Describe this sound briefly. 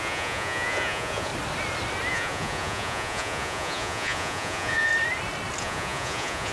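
Birds calling: short wavering cries, several in a row, over a steady background hiss.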